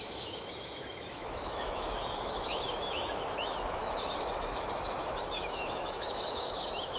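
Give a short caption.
Several small songbirds singing and calling over one another in short, repeated trills and chirps.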